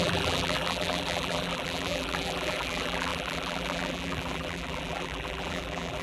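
Concrete mixer truck running while it discharges concrete down its chute: a steady rumble of engine and turning drum. Its deep engine drone drops away in the first second, leaving a lower, even rumble.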